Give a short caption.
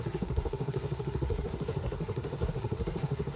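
KTM Duke 200's single-cylinder four-stroke engine idling steadily, a rapid even beat.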